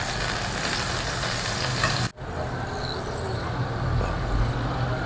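Marinated fish pieces shallow-frying in hot oil in a grill pan, a steady sizzle over a low hum. The sound drops out for an instant a little over one and a half seconds in.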